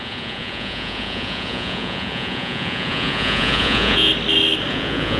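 Highway traffic noise from a loaded truck and a car passing close, growing louder as they near. Two short horn toots come about four seconds in.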